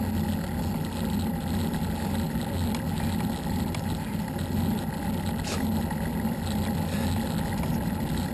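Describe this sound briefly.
Steady low rumble of wind buffeting the microphone, mixed with road noise, while moving along a road at speed.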